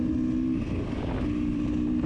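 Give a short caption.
Enduro motorcycle engine revving up and down in repeated throttle bursts, the note rising, falling and dropping away between bursts, with occasional knocks.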